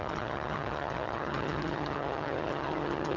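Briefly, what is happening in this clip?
Boeing 747-8 on short final, its four GEnx-2B turbofans giving a jet rumble with a steady whine on top.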